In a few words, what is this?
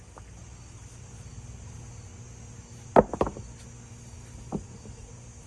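insects, knocks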